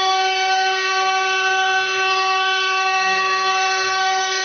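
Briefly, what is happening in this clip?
Pin router spindle running at high speed, a steady high whine made of several tones, as its custom bit cuts into a Honduras mahogany guitar neck.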